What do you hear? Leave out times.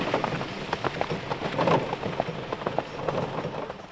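Hooves of a carriage horse clip-clopping on a dirt track as it pulls a wheeled carriage.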